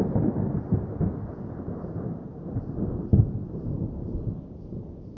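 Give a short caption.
A low, muffled rumble that slowly fades.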